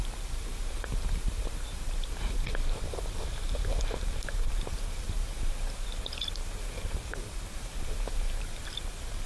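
Muffled underwater sound of river water picked up by a submerged camera: a steady low rumble with scattered sharp clicks and knocks as hands hold a mirror carp in the water.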